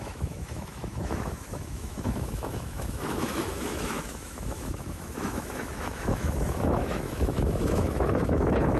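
Wind rushing over the microphone of a camera carried by a moving snowboarder, mixed with the hiss and scrape of the snowboard sliding and carving over packed snow. It grows louder in the last few seconds.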